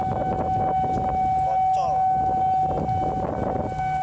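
A railway level-crossing warning alarm sounding one steady, unbroken high tone throughout, over a low traffic rumble, with brief voices.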